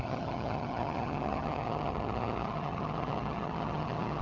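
Off-road 4x4 engine idling close by, a steady low hum with a deeper steady tone settling in about a second in.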